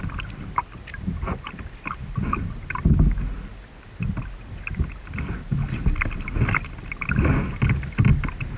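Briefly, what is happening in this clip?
River water rushing and splashing against a kayak's hull as it runs through a riffle.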